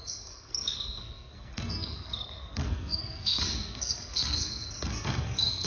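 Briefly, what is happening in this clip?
A basketball bouncing and thudding on a hardwood gym floor, with many short high-pitched squeaks of sneakers on the boards as players cut and stop, in an echoing hall.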